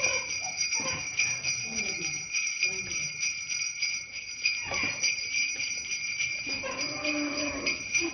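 A steady, high jingling that runs without a break, like small bells shaken continuously, with faint warbling sounds underneath.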